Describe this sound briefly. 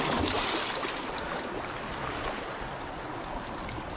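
River water rushing steadily over rocks, a constant noisy wash.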